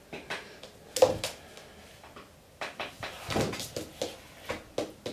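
Irregular light taps and knocks from a Thai cat playing with a wand toy. The sharpest knock comes about a second in, and a quicker run of taps follows in the second half.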